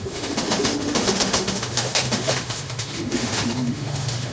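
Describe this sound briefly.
Pouter pigeons cooing over and over in a loft, low rolling coos with a few sharp clicks between them.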